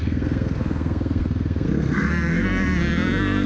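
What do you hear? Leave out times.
Motocross dirt bike engine revving up and down as it accelerates and shifts around a dirt track, heard from a helmet-mounted camera. The sound changes abruptly a few times where clips are joined.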